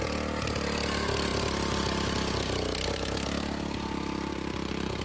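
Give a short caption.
Small single-cylinder gasoline engine of a walk-behind rotary tiller running under load as its tines dig into the soil, its pitch wavering up and down with the load.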